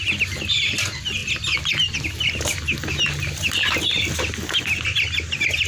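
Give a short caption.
A flock of young broiler chicks peeping, with many short high calls overlapping without a break.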